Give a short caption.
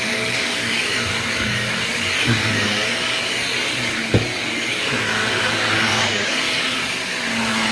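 Cordless stick vacuum running on carpet.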